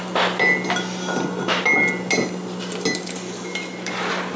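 An egg being tapped against the rim of a ceramic mug to crack it: several light taps, each a short clink, the loudest about two seconds in.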